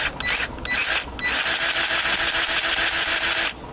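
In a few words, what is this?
grease gun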